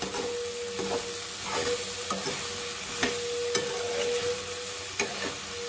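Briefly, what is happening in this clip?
Vegetables and boiled fusilli pasta sizzling in hot oil in a pan while a spatula stirs through them, with irregular clicks and scrapes of the spatula against the pan.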